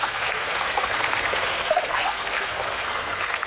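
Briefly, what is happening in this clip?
Running water: a brook trickling and burbling with many small bubbly plinks.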